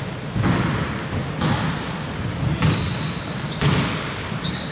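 A basketball bouncing on a hardwood court about once a second, each bounce echoing in a large hall. There are two short high-pitched squeaks partway through.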